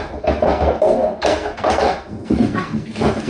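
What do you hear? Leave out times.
Clear plastic fridge containers being washed by hand in a sink of soapy water: irregular splashing and sloshing.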